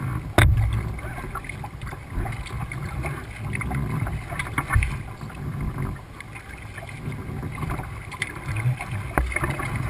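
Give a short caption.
Kayak being paddled on a lake: water splashing and lapping against the hull.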